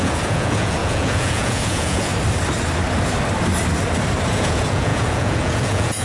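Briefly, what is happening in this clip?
Double-stack intermodal freight cars rolling past with a steady loud rumble of steel wheels on rail.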